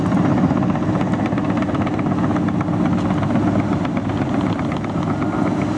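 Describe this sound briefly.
Komatsu PC228USLC excavator's diesel engine running under load, its pitch rising and falling as the hydraulics work the boom and bucket.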